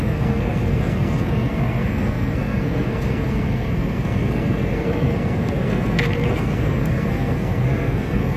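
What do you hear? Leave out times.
Airliner cabin noise heard from a window seat in flight: jet engines and rushing air making a loud, steady low noise with a constant hum running through it.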